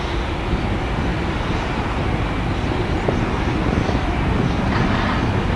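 Boeing 757 airliner's jet engines running at low taxi power as it rolls past: a steady, even jet noise with a deep low end.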